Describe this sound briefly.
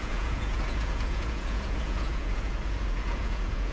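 Interior of a bus with a 2009 Hyundai engine, driving along: a steady low engine rumble mixed with road noise, heard from inside the cabin.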